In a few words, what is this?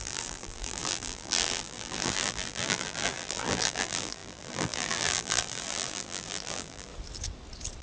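snow crunching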